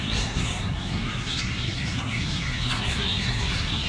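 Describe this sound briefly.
Many small birds chirping in quick, short calls, over a steady low hum.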